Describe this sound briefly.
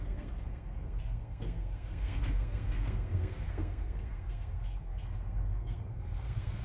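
MP GO! Evolution rope-traction lift car travelling downward: a steady low rumble of the ride, with a few faint clicks over it.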